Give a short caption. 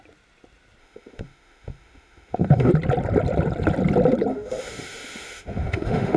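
A diver breathing underwater.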